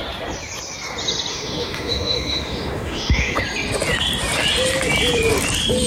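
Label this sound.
rooster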